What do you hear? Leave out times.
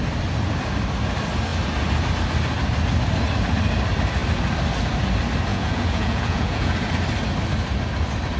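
Freight train cars rolling past with a steady rumble of steel wheels on rail.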